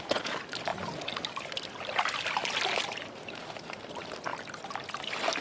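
Lake water splashing and trickling in irregular small splashes as a landed carp is returned to the water.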